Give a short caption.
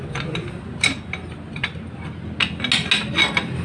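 A long steel rod worked inside a manual transmission's aluminium case during disassembly, making irregular sharp metallic clinks and taps against the shift rails and gears.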